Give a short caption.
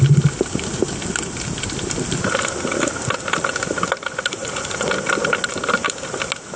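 Wind buffeting the microphone over lapping water aboard a small boat.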